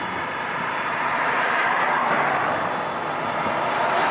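Road traffic passing close by: tyre and engine noise of a vehicle swells to a peak about two seconds in and fades, then a pickup truck approaches and the noise rises again near the end.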